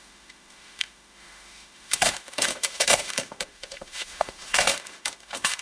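Sword-and-shield sparring: stick swords knocking against wooden shields and armour in a quick, uneven flurry of sharp hits, starting about one and a half seconds in, with four strikes standing out as the loudest.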